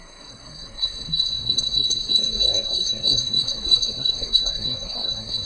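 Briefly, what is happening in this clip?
Crickets chirping at dusk: a steady high trill.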